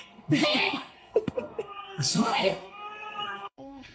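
Domestic cat meowing in long, drawn-out, wavering calls: one about half a second in and a second about two seconds in, with a few short sounds between. The sound cuts off suddenly near the end.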